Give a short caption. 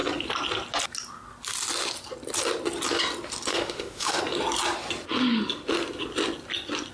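Close-miked eating: a person biting and chewing food, with many irregular crunchy clicks throughout.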